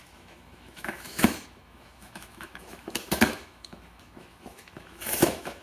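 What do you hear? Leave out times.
Chihuahua tearing open a cardboard box with teeth and paws: cardboard and paper crackling and rustling.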